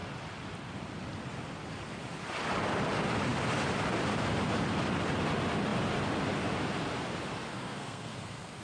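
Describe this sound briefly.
Rushing noise like surf, swelling and fading in slow waves.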